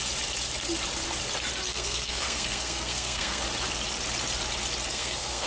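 Fish-fry-coated salmon squares deep-frying in a pot of hot oil: a steady sizzle.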